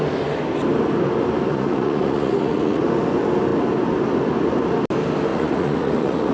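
Steady drone of a workshop heater's fan running, with one momentary break about four and a half seconds in.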